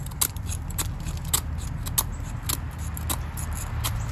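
The steel blade of a cheap Ozark Trail bait knife shaving curls off a stick of wet wood, carving a feather stick: short, crisp scraping strokes, about seven of them, unevenly spaced.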